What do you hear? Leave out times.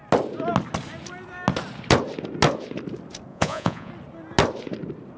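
Small-arms fire: many rifle shots at uneven intervals, singly and in quick strings.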